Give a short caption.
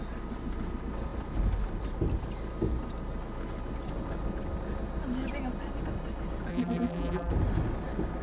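Cab noise from a van grinding slowly up a steep, rough dirt track: steady engine rumble, with frequent knocks and rattles as it goes over the bumpy ground.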